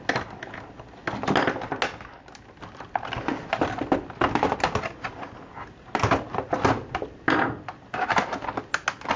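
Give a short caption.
Screwdriver and hands working at a stuck screw in a laptop's plastic case: irregular clicks, taps and scrapes throughout, with the screw still refusing to come out.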